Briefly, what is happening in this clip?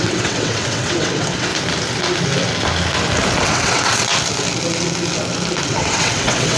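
Potato tikkis shallow-frying in oil in a non-stick pan: steady sizzling with fine spitting crackles. Two sharp knocks stand out.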